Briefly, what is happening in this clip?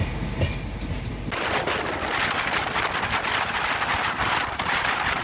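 Running noise of an LHB passenger coach on an Indian Railways express in motion: a steady rumble of wheels on rails.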